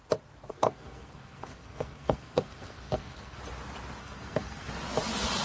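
Phillips screwdriver driving a screw to fasten the plastic seat handle to the seat side panel: a string of light, irregular clicks and knocks. A hiss rises near the end.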